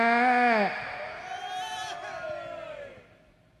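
Amplified male singer holding out the last note of a sung gambang kromong line, ending with a downward slide about a second in. Fainter accompaniment with sliding pitches follows, fading almost to silence near the end.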